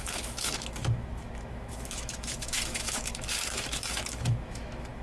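Trading cards being handled and sorted on a table: quick rustling and clicking of card edges and packs, with two soft thumps, about a second in and about four and a half seconds in.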